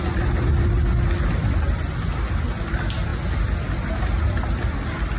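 Steady rain falling on wet paved ground, an even hiss with a low rumble underneath.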